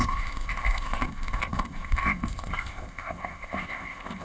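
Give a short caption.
Water rushing and slapping along the hull of a Solo sailing dinghy under way, with wind buffeting the camera microphone in a low rumble.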